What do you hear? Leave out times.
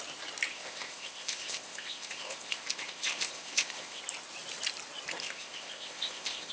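Two people eating rice and curry with their hands: many small, irregular wet clicks and smacks from chewing and from fingers mixing rice on banana leaves.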